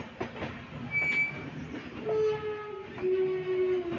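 Passenger train rolling out of a station, its wheels clattering over the rails and points, with a brief high squeal about a second in. From just past halfway a train horn sounds, held steady and then dropping to a lower pitch for its last second or so.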